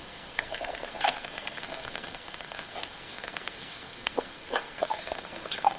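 Newborn English Springer Spaniel puppies squeaking softly in a huddled litter, a string of short high squeaks, mixed with a few sharp little clicks and rustles as they shift on a towel.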